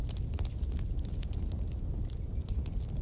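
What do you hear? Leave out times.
Wood fire burning in a fireplace: irregular sharp crackles and pops over a low steady rumble.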